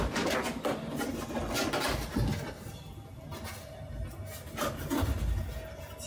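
Cardboard box being opened by hand: the top flap is pried up and lifted, with cardboard rubbing and scraping and several sharp clicks.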